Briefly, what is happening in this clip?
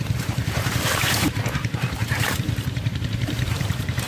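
Water hyacinth leaves and stems rustling as they are pulled and parted by hand, with a handful of louder swishes, over a steady low rumble.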